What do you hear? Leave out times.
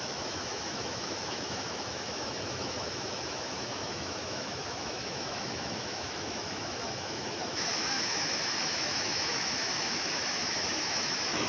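Stream water rushing over rocks, a steady, even roar throughout.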